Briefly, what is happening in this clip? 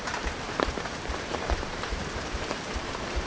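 Steady tropical rain falling on foliage and paving, a continuous hiss with many scattered sharp taps of close drops.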